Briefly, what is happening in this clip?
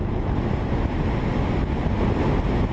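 Steady wind rush buffeting the microphone over the road and engine noise of an Alfa Romeo 33 driving along at a steady speed.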